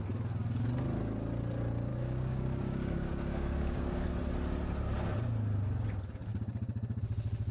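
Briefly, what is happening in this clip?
Side-by-side UTV engine driving slowly along a dirt trail, its pitch rising and falling with the throttle.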